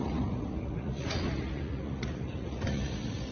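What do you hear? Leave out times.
Richpeace automatic sewing machine running, its sewing head stitching through padded sofa fabric with a steady mechanical hum.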